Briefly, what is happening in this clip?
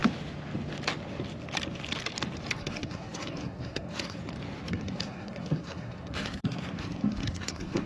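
Irregular small clicks and rattles of a hard plastic needlefish lure and its treble hooks being worked free from a small striped bass's mouth by hand, over steady low background noise.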